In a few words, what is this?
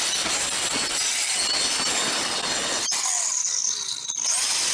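angle grinder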